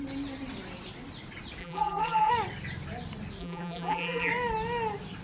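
An animal calling: two drawn-out, wavering cries of about a second each, a couple of seconds apart, with a brief third cry at the very end.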